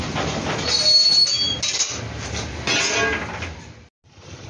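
Stokehold of a coal-fired steam tug: a steady rumble from the boiler, with metal scraping and clanking and a short high squeal of steel on steel about a second in, as a stoker works at the open firebox. The sound cuts out briefly near the end.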